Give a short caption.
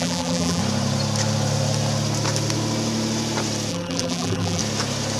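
A GQ Nissan Patrol 4x4's engine running at steady low revs as it crawls up a rutted dirt track, a continuous even hum.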